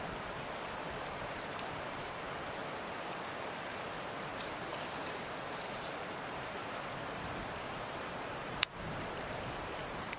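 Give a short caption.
Dry twigs being handled and laid into a rock fire pit over a steady outdoor rushing noise.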